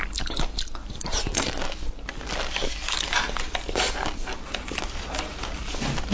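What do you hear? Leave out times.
Close-miked biting and crunching of a brittle-shelled blue egg-shaped food, with many irregular sharp cracks and chewing all through.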